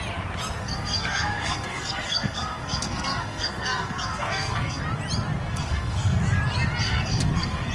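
Outdoor birds calling over one another, a rapid run of short high chirps with arching squawks among them, over a low wind rumble on the microphone that grows stronger near the end.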